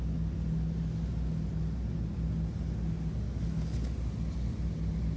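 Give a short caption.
A steady low mechanical hum, like a nearby motor or engine running.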